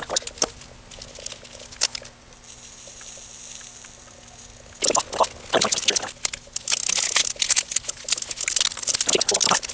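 Handling clicks and a faint steady hum. About four and a half seconds in, duct tape starts being pulled off the roll in loud crackling rips and wrapped around a battery pack.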